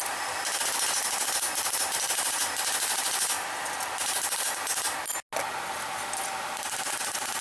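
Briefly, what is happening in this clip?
Rapid hammer blows on a steel gauntlet plate being shaped over an anvil horn, a quick run of metal-on-metal strikes.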